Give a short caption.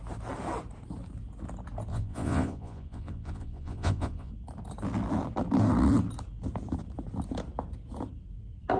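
A fabric backpack being handled and zipped close by: zipper pulls and the rustle and scrape of the bag and its contents come in irregular bursts.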